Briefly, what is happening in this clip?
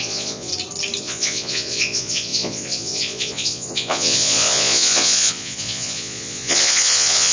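Hot oil sizzling in a kadhai as chopped garlic and spices fry and are stirred, heard in a string of short cuts.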